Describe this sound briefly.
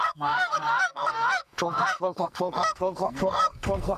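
Canada goose calls blown rapidly in quick clucks and honks to bring an incoming flock of Canada geese into the decoys.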